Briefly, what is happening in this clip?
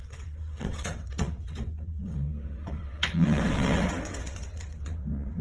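Handling noise from working at a toilet flange on a tiled floor: scattered light clicks and knocks over a steady low hum, with three longer rubbing, rustling sounds.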